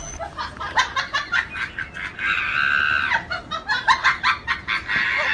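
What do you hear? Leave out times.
Hen cackling.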